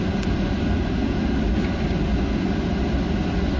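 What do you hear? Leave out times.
Boeing 737-900 cabin noise heard from inside while taxiing, with its CFM56-7B engines at low taxi thrust and the cabin air running. It is a steady, even rumble with a few faint steady whining tones above it.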